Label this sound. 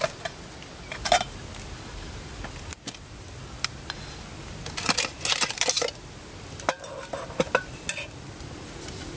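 cookware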